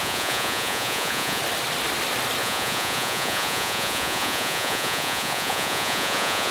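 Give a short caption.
Small rocky forest stream running steadily over a little cascade between boulders.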